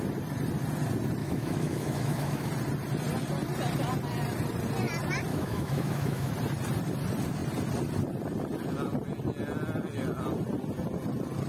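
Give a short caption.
Suzuki motorcycle engine running steadily while it pulls a passenger sidecar (becak motor) along a road, heard from the sidecar with wind and road noise.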